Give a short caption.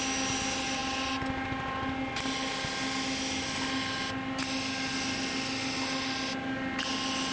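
TIG welding arc on a laser-cut steel tab-and-slot engine mount: a steady hiss over a low electrical buzz.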